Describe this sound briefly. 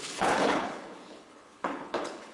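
Tools and the plastic carry case of a Bosch GSB 550 drill kit being handled, making a few irregular clattering knocks and rustles.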